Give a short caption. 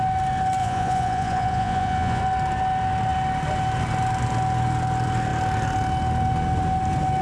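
Railroad level-crossing warning alarm sounding one unbroken steady tone, over the low running of motorcycle and traffic engines waiting at the crossing.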